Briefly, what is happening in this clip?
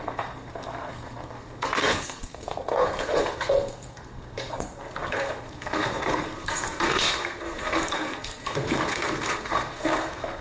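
Clear plastic bottles filled with popcorn being pushed, rolled and chewed across a carpet by dogs: irregular plastic crackles, knocks and clatters, on and off.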